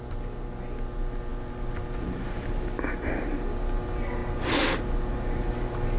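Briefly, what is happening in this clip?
Steady electrical hum of several even tones, with faint laptop key taps.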